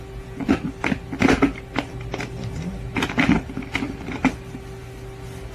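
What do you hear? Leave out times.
French bulldog gnawing and biting at the cap and neck of a clear plastic PET water bottle, the plastic crackling and clicking in irregular snaps.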